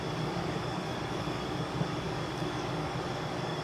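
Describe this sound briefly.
Steady mechanical hum, like a fan, with a few scattered light clicks and taps of small screws and parts being handled while an ebike controller board is taken apart.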